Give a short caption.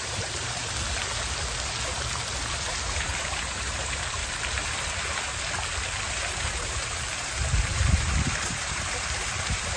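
Park fountain: a tall water jet falling and splashing steadily into its stone basin.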